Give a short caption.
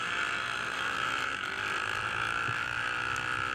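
Racing motorcycle engines running hard, several bikes at once, their pitch wavering up and down.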